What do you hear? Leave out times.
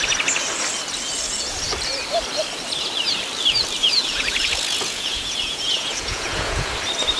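Many wild birds chirping and calling in quick, high notes throughout.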